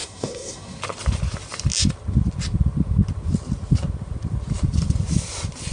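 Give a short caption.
Sheets of paper being folded and creased by hand on a tabletop.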